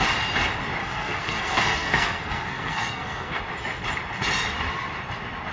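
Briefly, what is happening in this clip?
Freight train of open-top wagons rolling past and moving away, its rumble fading steadily into the distance.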